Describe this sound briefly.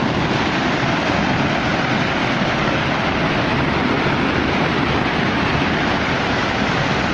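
Stream water rushing and splashing over rocks in small cascades, a steady, unbroken rush of white water.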